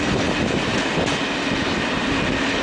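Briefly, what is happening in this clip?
ČD class 560 electric multiple unit rolling slowly past through station trackwork.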